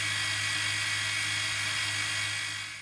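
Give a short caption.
Small bench milling machine running, its spindle turning at speed with a steady hum and a high whine.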